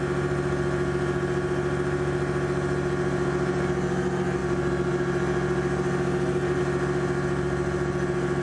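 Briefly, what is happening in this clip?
Challenger ultralight aircraft's engine and propeller running steadily in level flight, a loud drone that holds one pitch.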